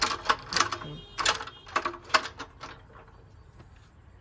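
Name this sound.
clicks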